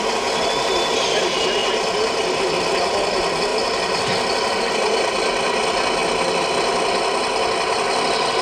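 Radio-controlled model tractor driving slowly, with a steady rattling mechanical hum from its drive.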